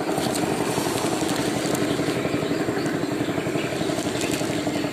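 Small boat engine running steadily with a fast, even pulsing beat.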